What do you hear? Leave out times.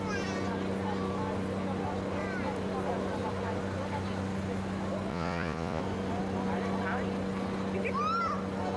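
A steady, low engine hum that does not change in pitch, with the chatter of a crowd of voices over it.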